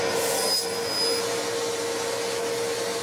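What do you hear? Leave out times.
CNC fiber laser cutting machine cutting steel plate: a steady hiss over a constant hum.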